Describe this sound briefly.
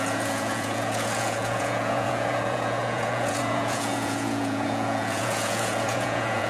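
Vintage Hoover Concept upright vacuum cleaner running with a steady hum.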